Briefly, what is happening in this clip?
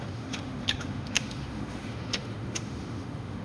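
A cat chewing crunchy fried cassava, with sharp, irregular crunches and clicks all through.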